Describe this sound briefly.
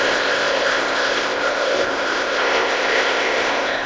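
Electric kitchen mixer grinder (mixie) running at speed, grinding curd, lime juice and greens into a green paste.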